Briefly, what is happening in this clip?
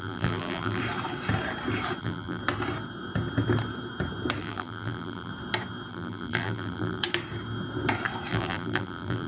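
Noodles cooking in mushroom broth in a metal pot, the broth bubbling steadily while a metal spoon stirs and clicks against the pot.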